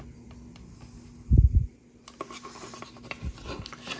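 Plastic model car parts handled in the hands, with one dull knock about one and a half seconds in, then light scratching and clicking of plastic against skin and fingernails.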